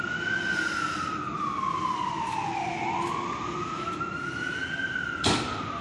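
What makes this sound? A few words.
siren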